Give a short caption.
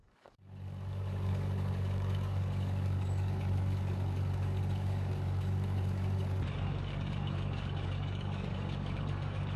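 Old tractor engine running at a steady speed, driving a New Holland wire-tie square baler through its PTO shaft as it picks up and bales hay.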